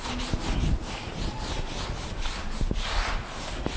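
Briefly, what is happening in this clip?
A blackboard duster rubbed across a chalkboard in repeated back-and-forth strokes, wiping the chalk off.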